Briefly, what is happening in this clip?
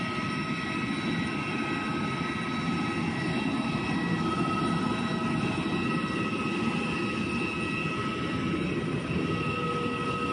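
Aircraft turbine noise on an airport apron: a steady rumble with a constant high whine of several tones, unchanging throughout.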